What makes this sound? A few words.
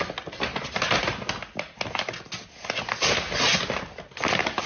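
paper bag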